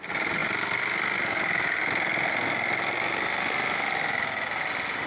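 Handheld electric bag-closing sewing machine running with a steady whir as it stitches the top of a filled sack shut, dropping away near the end.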